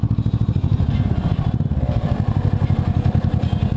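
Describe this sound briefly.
Kawasaki ER-6n's 649 cc parallel-twin engine running steadily at low revs while the bike creeps through slow traffic.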